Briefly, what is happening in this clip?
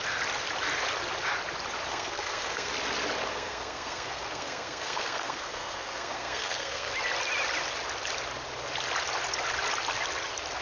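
Shoreline ambience: a steady rushing wash of water on the shore, with a few short bird calls.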